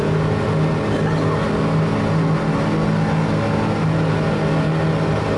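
Glass-bottom boat's engine running steadily under way, a constant low drone heard from inside the passenger cabin.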